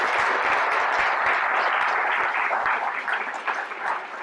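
Audience applauding: dense clapping that thins out and grows quieter over the last second or so.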